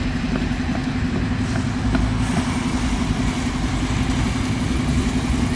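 A vehicle engine running steadily with a low hum, and a few faint clicks during the first couple of seconds.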